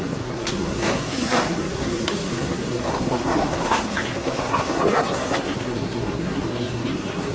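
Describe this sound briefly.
Water running steadily, as at a kitchen sink, with a few sharp clinks and knocks of kitchen utensils scattered through it.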